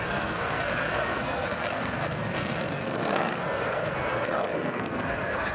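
Military fighter jet flying a display pass, its engine noise a steady rush that swells slightly about halfway through.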